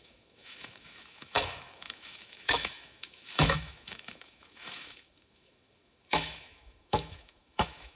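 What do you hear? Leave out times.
A hatchet chopping into a log.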